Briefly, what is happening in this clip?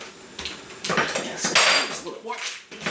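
Metal tortilla press clanking and clicking as its lever is worked and the press is opened, squashing a ground-beef patty between parchment sheets.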